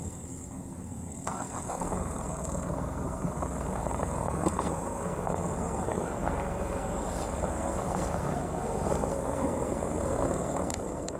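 Low rumble of road traffic over a steady high insect buzz; the rumble swells about a second in and fades out just before the end.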